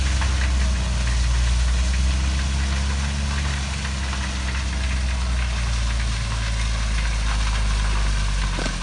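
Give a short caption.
Dump truck's diesel engine running steadily as the truck creeps along with its bed raised, tailgate-spreading gravel. Small stones patter and crunch as they pour out onto the driveway.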